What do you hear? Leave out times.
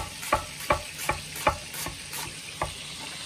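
Chicken back frying in oil in a pan with a steady sizzle, while a chef's knife slices red onion on a wooden cutting board.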